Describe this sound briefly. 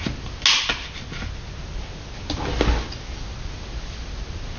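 Sharp plastic clicks and snaps, about a dozen at irregular intervals, as a screwdriver and putty knife pry the clipped-on top vent cover off a Shoei Neotec modular helmet's shell.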